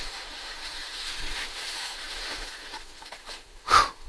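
Water trickling and splashing from paddle strokes and the stand-up paddleboard's bow cutting through a calm mangrove channel, with one short, louder noise about four seconds in as the board reaches the muddy bank.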